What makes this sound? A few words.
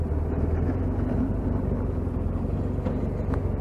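motorcycle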